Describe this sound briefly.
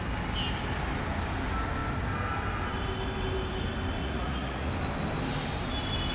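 Busy street traffic on a wet road: CNG auto-rickshaws and buses passing close, their engines running over a steady hiss of tyres on wet asphalt.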